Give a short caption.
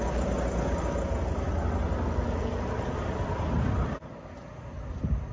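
Semi truck's diesel engine running close by.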